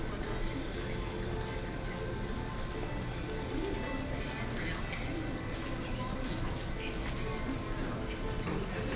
桃園高鐵站, Taiwan - In the station hall
In the station hall, Station Message Broadcast, trunk
Binaural recordings, Sony PCM D100+ Soundman OKM II